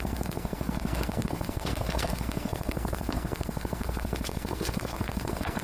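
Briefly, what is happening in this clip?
Pet ferret scurrying over a wooden floor, its claws pattering and clicking in quick, scattered taps.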